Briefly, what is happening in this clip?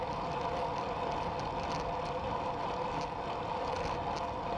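Steady rush of wind and road noise at a camera mounted on a vehicle moving along a paved road, with a constant hum and scattered small ticks from the road surface.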